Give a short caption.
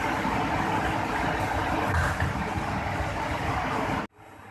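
Steady whirring hum from the powered-up control cabinet of a Barudan embroidery machine.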